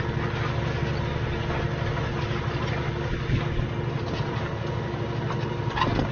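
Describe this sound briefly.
Diesel tractor engine running steadily under load while pulling a multi-furrow reversible plough through the soil, with a couple of brief knocks.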